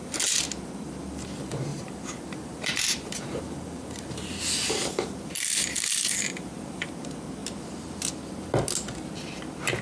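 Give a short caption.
Small hard candy mints clattering out of a miniature plastic vending-machine candy dispenser into its tray, in a series of short rattling bursts with clicks and knocks of the plastic machine being handled.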